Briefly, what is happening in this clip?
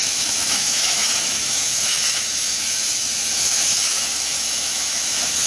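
The plasma torch of a STYLECNC STP1530R CNC plasma table cutting metal plate: a steady, loud, high hiss from the arc and its gas jet that runs on without a break.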